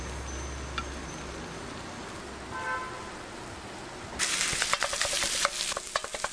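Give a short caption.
Rice sizzling on a hot cast iron plate while two spatulas chop and stir it, their edges rapidly scraping and tapping on the metal.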